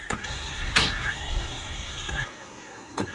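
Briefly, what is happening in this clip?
Cordless nail gun firing nails into charred shou sugi ban wood window trim: about five sharp shots at uneven intervals.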